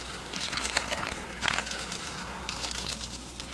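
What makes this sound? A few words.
chain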